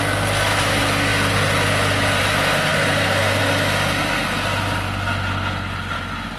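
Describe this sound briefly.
Valmet 33 Diesel tractor's diesel engine running steadily as the tractor drives past.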